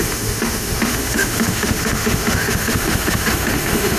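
Miniature live-steam traction engine running with a steady hiss of steam. Its exhaust beats quicken about a second in, to about six a second.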